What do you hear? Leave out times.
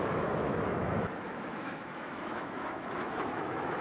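Airplane flying past.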